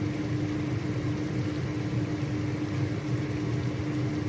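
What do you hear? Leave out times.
Chicken pieces frying in oil in a wok, a soft sizzle under a steady machine hum with a constant low tone.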